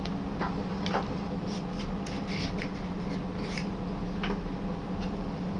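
Scattered light clicks and short scrapes, like objects being handled, over a steady low hum.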